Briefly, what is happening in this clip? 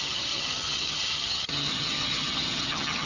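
A diamond-tipped saw cutting through the bridge's steel and concrete, a steady high-pitched hiss-like whine.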